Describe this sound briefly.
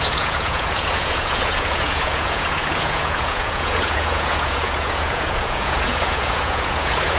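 Shallow river flowing over a gravel bed: a steady, even rush of water, with a steady low rumble underneath.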